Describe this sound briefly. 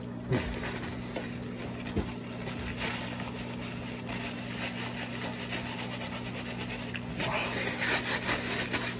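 Paper napkin rubbing and scrubbing over a mouth and face, wiping off after eating, in a long scratchy stretch.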